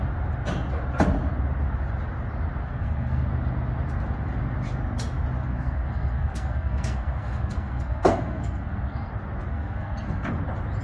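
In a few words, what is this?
engine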